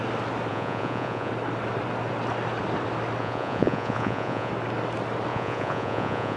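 Steady low engine hum under wind and water noise by a moored work barge, with one light knock about three and a half seconds in.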